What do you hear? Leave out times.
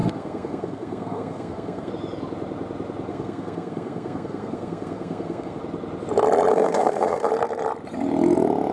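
Two South American sea lions calling in turn.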